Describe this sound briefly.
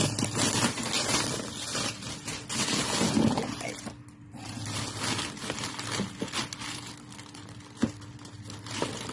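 Plastic packaging and a cardboard box being handled and torn open.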